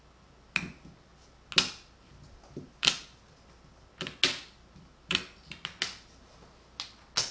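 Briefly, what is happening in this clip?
Magnetic wooden building blocks clicking and knocking against one another as they are handled and snapped into place. The clicks are irregular, some sharp and loud, others faint, and come in small clusters with short pauses between.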